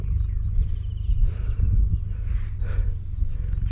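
Low, uneven rumbling noise on the microphone, with faint hissy sounds and a thin faint tone in the middle.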